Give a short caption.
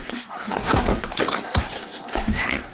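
Footsteps on forest floor with twigs and branches cracking and snapping, irregular and close, as someone scrambles through fallen trees across a woodland trail, with a few short grunts of effort.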